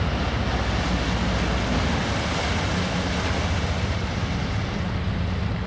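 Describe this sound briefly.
Caterpillar diesel of a 2012 inland motor tanker passing close by.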